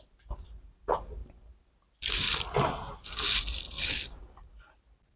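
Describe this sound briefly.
Paper tissue handled and crumpled: a few light clicks.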